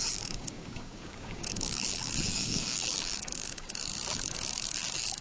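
Fishing reel ratcheting while a pike pulls on a bent rod: a short burst at the start, a pause, then a longer run of about five seconds.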